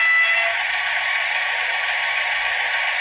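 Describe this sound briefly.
Märklin mSD3 sound decoder in an H0 Brawa BR 232 'Ludmilla' diesel locomotive model playing its diesel engine running sound through the model's small loudspeaker, thin with no low end.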